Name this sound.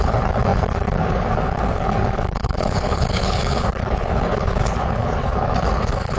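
snoring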